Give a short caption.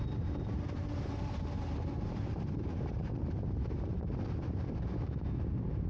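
Steady driving noise in city traffic: a loud, continuous low rumble of the car and road, with wind buffeting the microphone.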